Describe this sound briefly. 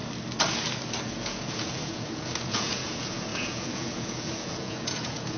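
Chicken and vegetables sizzling on a charcoal grill grate, a steady hiss, with sharp clicks of metal tongs against the grate a handful of times.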